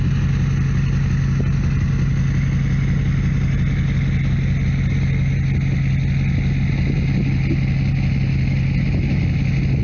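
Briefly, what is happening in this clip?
Pickup truck engine running steadily at one constant pitch.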